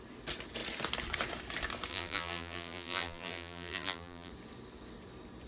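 Irregular light clicks and crinkles as shredded cheese is added to a pot of creamy chicken and stirred in, busiest in the first four seconds, over a steady low hum.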